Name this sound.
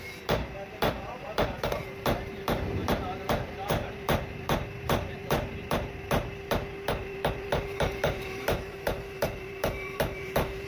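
hammer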